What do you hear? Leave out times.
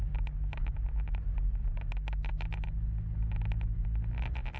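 Pickup truck driving, heard from inside the cab: a steady low rumble of engine and road noise with frequent short clicks and rattles.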